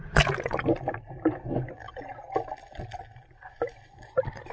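Sea water splashing and gurgling as the camera is dipped under the surface, a loud splash about half a second in, then muffled underwater sloshing with scattered small clicks.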